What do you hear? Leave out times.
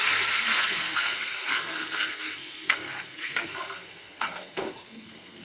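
A little water sizzling in a hot pan as a spatula stirs and scrapes through it, loosening milk stuck to the pan.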